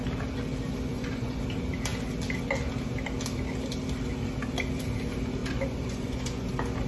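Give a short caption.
A silicone spatula scraping and tapping chopped garlic out of a plastic chopper bowl into a pan of melting butter: scattered light ticks.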